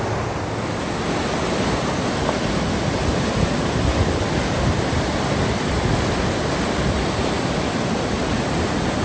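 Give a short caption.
River rapids in high spring water rushing over rocks: a steady, loud, even roar of whitewater.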